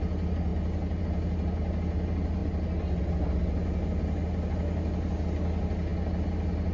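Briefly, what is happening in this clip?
Diesel engine of an Alexander Dennis Enviro 200MMC single-deck bus, heard from inside the passenger saloon, idling with a steady low hum.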